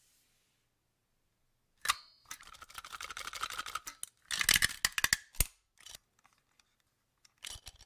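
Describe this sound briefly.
Hard plastic toys clicking and clacking as they are worked by hand: a dinosaur lollipop holder's hinged shell snapping open and shut and a T-rex snapper-grabber's jaws clacking.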